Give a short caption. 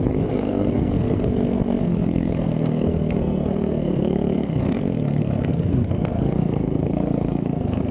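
Dirt bike engine running hard under changing throttle, its pitch rising and falling.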